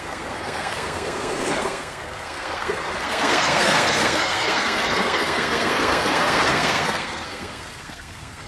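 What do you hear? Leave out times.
Ocean waves washing in and out in slow, hissing swells.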